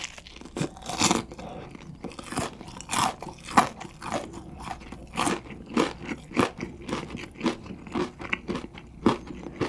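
Close-up crunching and chewing of extra-crispy rice-battered fried chicken (Kyochon Rice Chicken), eaten together with a potato wedge. A big crunchy bite comes at the start, then crisp crunches about twice a second as it is chewed.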